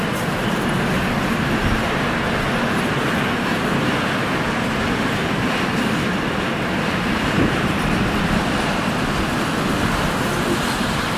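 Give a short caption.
Freight train of loaded flat wagons rolling steadily past on the rails: a continuous low rumble of wheels on track, with a few brief knocks.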